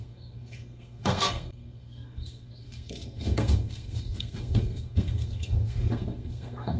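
A metal spatula knocks once with a short ring about a second in, then a bamboo kimbap rolling mat clicks and rattles as hands roll it up around the filling.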